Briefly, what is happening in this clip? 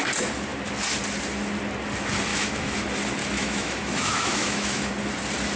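Plastic wrapping crinkling and cardboard rustling as packed parts are pulled out of a box, with a few sharper crackles.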